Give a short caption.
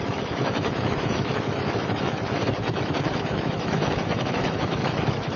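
Supercharged nitromethane-burning drag-racing engine of an AA/FA fuel altered, running at a steady idle through open individual exhaust stacks; loud and unbroken throughout.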